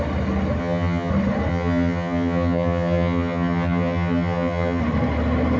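Caterpillar 320D hydraulic excavator's diesel engine running steadily while the machine slews its upper structure and boom around.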